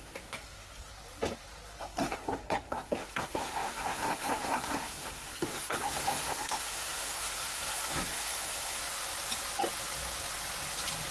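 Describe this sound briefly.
Masala paste sizzling in oil in a non-stick kadhai while a steel ladle stirs it, knocking and scraping against the pan.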